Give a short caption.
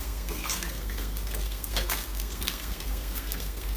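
Rats scurrying about on a tiled floor and over glass jars: scattered faint clicks and scratches of their claws, over a steady low hum.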